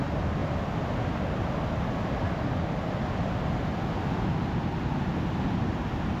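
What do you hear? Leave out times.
Fast river rushing over rocky rapids, a steady loud wash of water.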